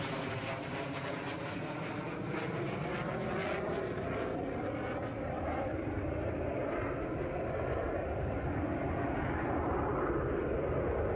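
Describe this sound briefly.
Two CF-18 Hornet fighter jets passing overhead.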